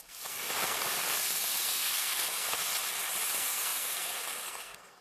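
Two ground-spinner fireworks burning side by side, giving a loud, steady hiss of spraying sparks that starts about half a second in and dies away near the end. The Brummer does not take off spinning, so it only hisses, with no hum.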